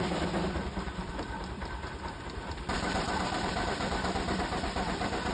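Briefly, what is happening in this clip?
65 hp Case steam traction engine running under belt load driving a Frick sawmill, its exhaust chuffing in rapid, steady beats over a steady hum.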